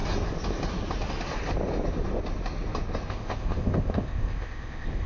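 V/Line VLocity diesel railcar set running over the junction trackwork, a steady rumble with many quick clacks as the wheels cross rail joints and points.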